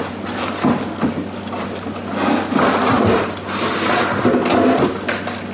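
Someone eating Pringles potato crisps: a few short crunching and handling noises, the loudest around two and a half and four and a half seconds in.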